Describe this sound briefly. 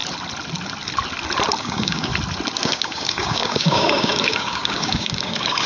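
Water sloshing and gurgling around an underwater camera held by a snorkeller, heard muffled, with irregular thumps and swells.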